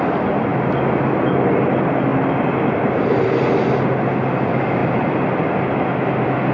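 Steady low rumble of an approaching freight train still out of sight, mixed with city background noise, with a brief high hiss about three seconds in.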